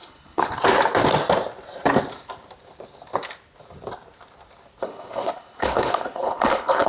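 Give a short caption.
Cardboard retail box being opened and unpacked by hand: irregular scraping, rustling and crinkling of the card flaps, inner tray and paper leaflets, with a few short pauses.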